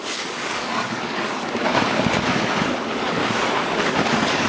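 Steady rushing noise of a moving dog sled: wind buffeting the microphone and the runners hissing over packed snow. A single light knock comes just after the start.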